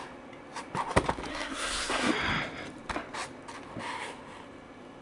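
Handling noise: a few sharp clicks and knocks, with a scraping rustle about two seconds in, as objects are moved and handled.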